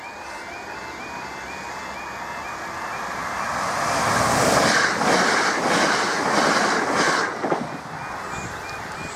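Southern Class 377 electric multiple unit passing close at speed over a half-barrier level crossing. The rush builds steadily, peaks with a series of sharp beats as the carriages go by, then falls away suddenly about seven and a half seconds in. At first the crossing's warning alarm repeats about three times a second, until the approaching train drowns it out.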